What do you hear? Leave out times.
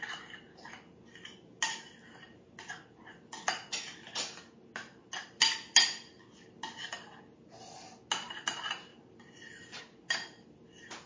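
A metal spoon or fork clinking and scraping against a glass mixing bowl while a thick egg and mayonnaise spread is stirred, in quick irregular clinks.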